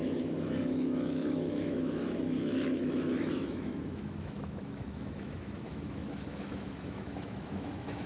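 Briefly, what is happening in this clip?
Offshore powerboats passing at speed.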